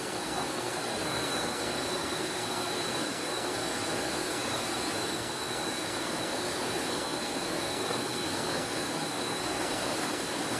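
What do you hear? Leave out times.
Milltronics VMD-30 CNC vertical machining center running under power.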